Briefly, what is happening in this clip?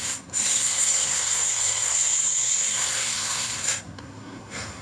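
Cordless drill boring into the old wooden handle stuck in a sledgehammer head's eye, to clear it out. The drill runs in three stretches.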